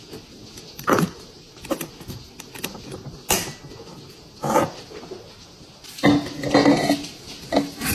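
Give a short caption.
Scent booster beads scooped with a metal scoop from a steel bowl and poured into a glass jar.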